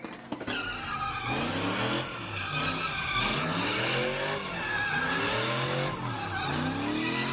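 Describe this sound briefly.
Pickup truck engine revving hard, its pitch rising and falling over and over, with the tyres squealing as it spins donuts in a burnout.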